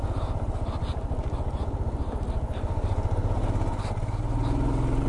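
Motorcycle engine running steadily at low speed on a rough, rocky road. A steady droning tone joins about four and a half seconds in, as a van passes close alongside.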